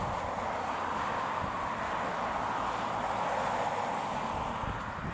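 Boeing 747-8F's four GEnx turbofans running at taxi power: a steady jet hiss. Wind buffets the microphone underneath.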